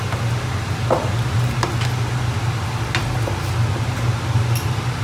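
A pot of prawn curry boiling on the stove: a steady low hum and hiss with a few sharp pops and clicks scattered through.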